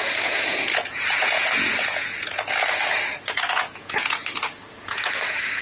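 2x2x2 Rubik's cube being turned quickly by hand: rapid plastic clicks and scraping as the layers twist, in short runs with brief pauses.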